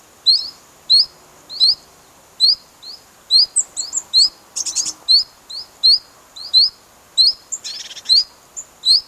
WLD Montgomeryshire Canal Birdsong
WLD, World Listening Day, Montgomershire Canal, Birdsong